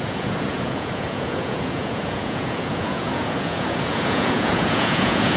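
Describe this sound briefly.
Giant ocean waves breaking.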